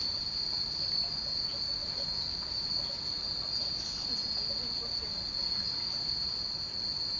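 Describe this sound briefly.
A steady, high-pitched cicada drone is the loudest sound throughout. Many small wind chimes (fūrin) tinkle faintly beneath it.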